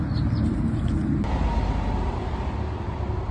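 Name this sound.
traffic noise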